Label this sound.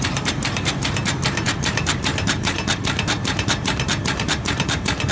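folder gluer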